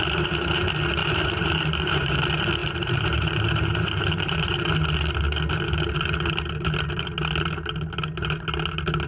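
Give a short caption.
Flying-fox zipline trolley running fast along its steel cable, a steady loud whirring rush of the pulleys mixed with wind on the frame-mounted camera.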